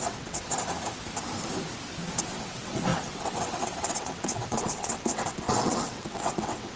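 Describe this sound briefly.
Pen writing on paper: faint scratching of short, quick handwriting strokes.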